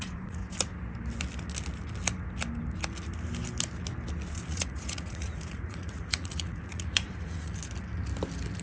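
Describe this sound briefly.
A string of sharp, irregular small clicks and snips, with some crinkling, over a steady low hum; a few clicks stand out louder.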